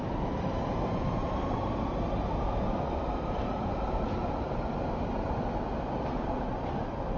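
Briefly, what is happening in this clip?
London Underground 1992 Stock tube train braking into a platform, its traction-motor whine falling steadily in pitch as it slows, over a heavy tunnel rumble. After a short steady hum while it stands, the whine rises again as the train accelerates away.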